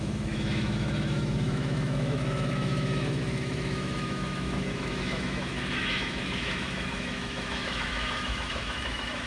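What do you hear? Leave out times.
Background murmur of visitors' voices in a hall.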